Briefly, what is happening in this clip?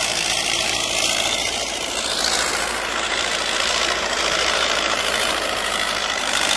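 Belarus MTZ-50 tractor's four-cylinder diesel engine running steadily under load while pulling a plough.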